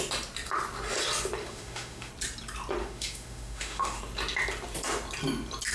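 Close-miked eating of a juicy ripe peach: wet bites and chewing, with many short sticky smacks and clicks.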